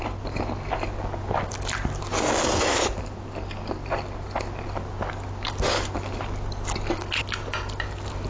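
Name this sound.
slurping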